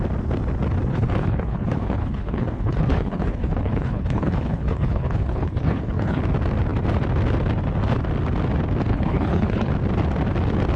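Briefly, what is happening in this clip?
Steady wind buffeting on the camera microphone over the low rumble of a moving vehicle on the road.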